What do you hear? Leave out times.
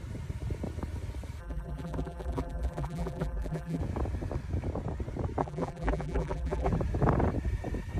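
Motorcycle riding along a road, its engine rumbling under crackling wind buffeting on the microphone.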